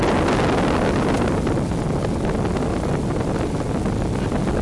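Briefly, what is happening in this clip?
Rushing airflow and motor noise on the onboard camera of a Wot 4 RC model plane in flight, a loud steady rush.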